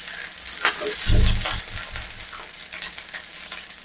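Water simmering and sizzling in a hot nonstick frying pan, with light clicks and splashes as slices of raw plantain are dropped in by hand. A dull low thump, the loudest sound, comes about one and a half seconds in.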